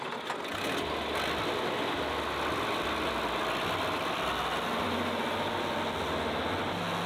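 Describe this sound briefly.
John Deere farm tractor with front loader, its engine running steadily as it drives along a field track.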